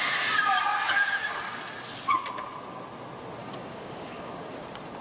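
Cars moving on a city street, with high wavering squeals through the first second and a half and a short sharp tone about two seconds in, then steady traffic noise.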